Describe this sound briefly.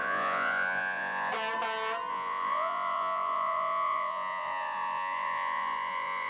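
Several fire truck sirens wailing at once, their overlapping tones sliding slowly down in pitch and climbing back up.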